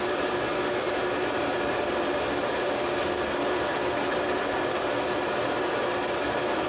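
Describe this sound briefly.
Hair dryer on a stand running steadily, blowing on a puppy's fur to dry it: an even rush of air with a faint steady hum in it.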